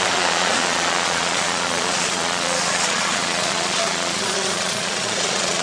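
Steady rush of shallow river water flowing fast across a sandy beach into the sea, an even hiss with no breaks.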